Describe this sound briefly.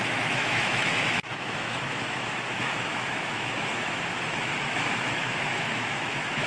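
Shallow stream water rushing and splashing over a flat rock bed, a steady rush that grows gradually louder.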